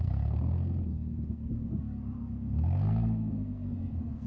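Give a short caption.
Mazda Protege5 rally car's four-cylinder engine revving hard while the car stands still.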